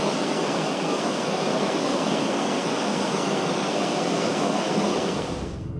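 Water gushing through the open paddles of a canal lock's upper gates into the chamber as the lock fills beneath a narrowboat: a steady rushing that fades out about five and a half seconds in.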